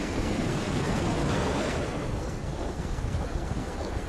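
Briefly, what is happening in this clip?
Sea surf: waves breaking and washing into the shallows, with wind noise on the microphone.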